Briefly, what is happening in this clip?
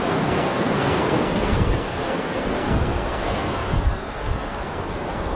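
Rushing river whitewater, a steady loud wash of moving water.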